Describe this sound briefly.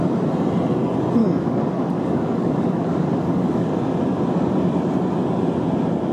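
Steady rumble of road and wind noise from a moving car driving alongside a moving freight train, with the train's running noise mixed in.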